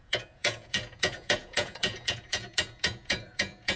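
Hammer tapping a long mounting bolt through a motorcycle crash bar, spacers and frame: a steady run of about fifteen sharp strikes at about four a second, each with a brief metallic ring.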